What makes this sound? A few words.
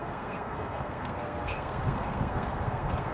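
wind noise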